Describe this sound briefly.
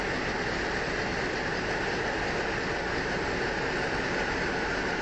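Heavy diesel locomotive engine running as a long freight train of coal wagons rolls slowly past on the station tracks.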